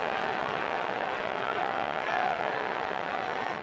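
Ballpark crowd murmur with scattered distant voices, dropping to a quieter murmur near the end.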